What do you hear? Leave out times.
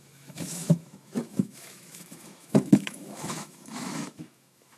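Brussels Griffon/Shih Tzu–miniature poodle mix puppies whimpering with faint, short, high squeaks.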